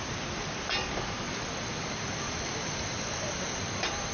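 Metal fire tongs clinking twice, about a second in and near the end, each a sharp click with a brief metallic ring, over a steady high-pitched drone of insects.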